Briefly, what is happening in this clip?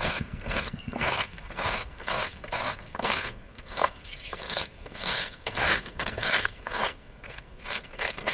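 A carbon-steel nail set through a small wooden block, dragged along the mortar joints of a concrete-block column to rake them to an even depth.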